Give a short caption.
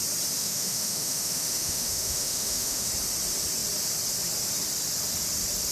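Summer cicadas in full chorus, a steady high-pitched drone that holds unbroken throughout.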